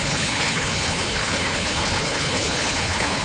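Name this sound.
freight train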